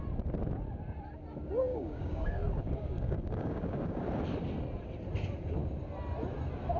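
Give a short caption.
Heavy wind buffeting the microphone on a swinging, spinning Zamperla Disco ride, a low, steady rumble.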